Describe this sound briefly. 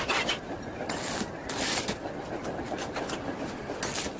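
Irregular sharp clicks and crackles of metalwork on a steel-tube trike frame.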